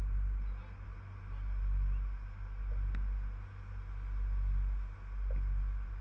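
Fishing boat's engine running steadily underway, with a deep rumble that swells and fades every second or two.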